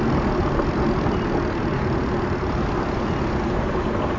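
Steady low rumble of city street traffic and road noise heard from a moving bicycle, with no distinct events standing out.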